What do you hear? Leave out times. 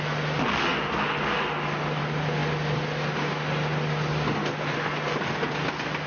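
Steady hum of plant machinery while a conveyor carries steel drums.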